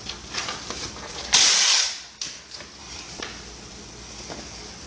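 Textbook paper being handled: light crackling rustles, then one loud, harsh rustle of a page lasting about half a second about one and a half seconds in, followed by faint ticks.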